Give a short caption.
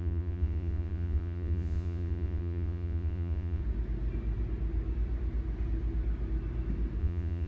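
Steady low mechanical rumble with a faint constant hum.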